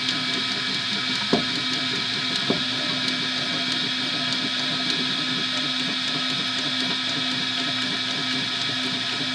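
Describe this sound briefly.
3D printer running: a steady fan hiss and hum under the whirring of its motors.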